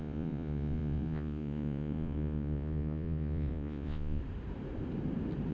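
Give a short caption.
Wind buffeting the microphone over the steady rush of water pouring through a dam spillway.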